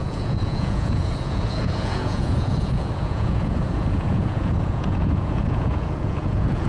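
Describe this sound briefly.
Steady wind rush buffeting the microphone while travelling along a road, with vehicle engine and road-traffic noise underneath.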